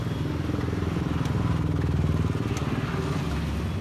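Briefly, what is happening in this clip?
Street litter vacuum cleaner running steadily while its hose nozzle sucks up roadside litter, with occasional sharp clicks.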